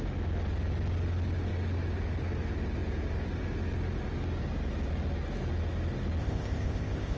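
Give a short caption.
Steady loud rumble of engine and road noise inside a moving bus's cabin.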